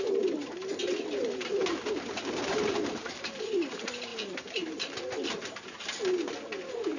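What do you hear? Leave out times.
A flock of Macedonian Donek pigeons cooing together, many overlapping coos repeating without a break, with scattered sharp clicks and rustles among them.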